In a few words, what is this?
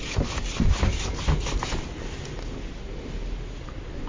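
cloth wiping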